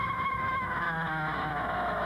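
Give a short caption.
A woman screaming: one long, high scream that slowly falls in pitch.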